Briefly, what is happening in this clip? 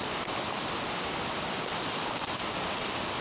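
Tabby cat rolling on gravel and dry leaves: scattered crunching and rustling of pebbles and leaves under its body, over a steady hiss.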